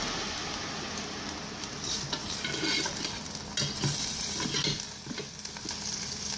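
Ribeye steak sizzling in a Ninja Foodi on air crisp at 400, a steady hiss of frying fat with scattered sharp pops and crackles.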